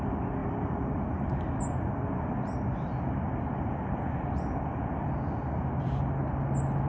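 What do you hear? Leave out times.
Steady hum of distant freeway traffic, with a few short, high chirps scattered through it.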